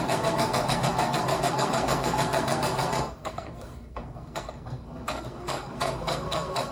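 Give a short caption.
Brother electric sewing machine stitching a seam.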